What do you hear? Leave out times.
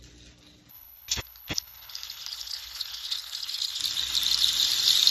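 Cholla cactus rain stick tilted slowly, its fill trickling down inside as a steady hissing patter like falling rain.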